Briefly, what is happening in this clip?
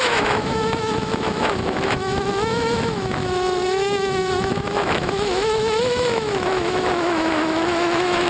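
ImmersionRC Vortex FPV racing quadcopter's brushless motors and propellers whining, as heard from the camera on board. The pitch keeps rising and dipping with the throttle.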